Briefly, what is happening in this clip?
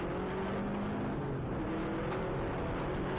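Subaru Impreza rally car's flat-four engine running hard on a rally stage, its pitch rising and falling as the driver works the throttle and gears. It sounds loud and continuous.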